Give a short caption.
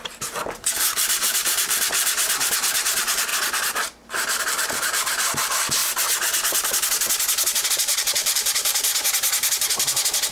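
Sandpaper rubbed by hand back and forth over a fiberglass-and-resin-covered model airplane wing: a steady, scratchy sanding noise, broken by a few short pauses.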